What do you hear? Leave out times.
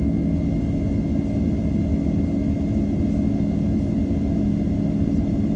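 Boeing 767-300ER's turbofan engines running at climb power, heard from inside the cabin: a steady, unbroken low drone with a thin steady whine above it.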